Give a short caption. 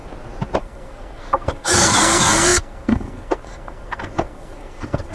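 Cordless drill boring pocket holes through a pocket-hole jig into a pine shelf board.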